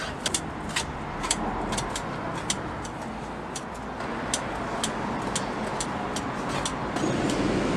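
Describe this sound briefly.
Road traffic passing, its noise swelling and fading in long waves, with many short sharp clicks on top.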